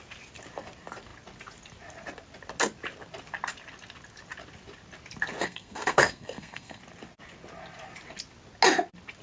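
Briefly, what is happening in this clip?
Close-miked eating: chewing and biting on seafood skewers and dumplings, with occasional clinks of spoon and skewers on the dishes.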